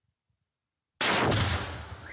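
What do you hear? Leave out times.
An explosive rifle target detonating.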